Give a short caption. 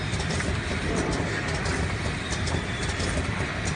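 Automatic eye drop filling, plugging and capping machine running: a steady mechanical hum with frequent short clicks and rattles from its moving parts.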